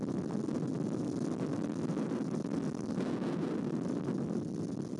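Heavy rainstorm on an outdoor nest-cam microphone: a loud, steady rushing of rain and wind.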